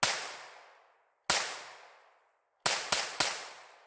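Taurus TX22 .22 LR pistol fired five times: two shots a little over a second apart, then three in quick succession near the end, each followed by a fading echo. These are the last rounds in the magazine.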